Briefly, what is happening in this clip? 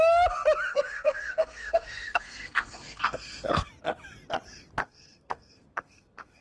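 High-pitched wailing cries: one long bending wail.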